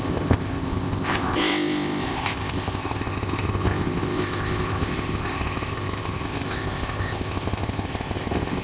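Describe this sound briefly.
Dirt bike engine under load in deep sand, revving up and down as the rider works the throttle. The pitch keeps sliding.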